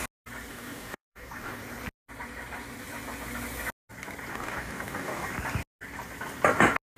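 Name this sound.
cooking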